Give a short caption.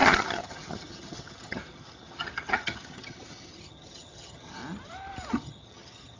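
Scattered knocks and rustles.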